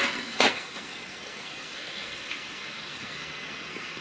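Motorcycle riding over a potholed street: two sharp knocks within the first second, then steady road and wind noise.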